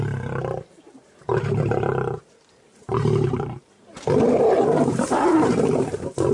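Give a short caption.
Lions growling at a shared zebra kill.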